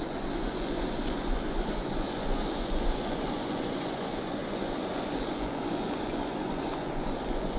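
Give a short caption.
Camp stove burning under a small steel pot of boiling potatoes: a steady rushing sound that rises and falls.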